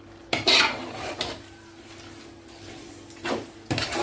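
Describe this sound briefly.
Metal spoon scraping and clanking against the side and bottom of a large metal pot as a thick leafy vegetable sauce is stirred, in short irregular strokes.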